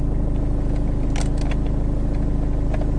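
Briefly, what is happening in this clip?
Ford Fiesta MK7's 1.4 L Duratorq TDCi (DV4) diesel engine idling steadily, heard from inside the cabin.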